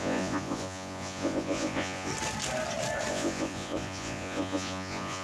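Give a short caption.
Domestic chickens clucking faintly: short low clucks in several quick runs of two to four.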